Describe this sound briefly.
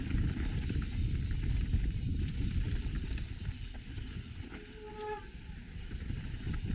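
Mountain bike rolling fast down a dirt and rock trail: wind rushing over the camera microphone and the tyres crunching over the ground, with scattered knocks and rattles of the bike over bumps.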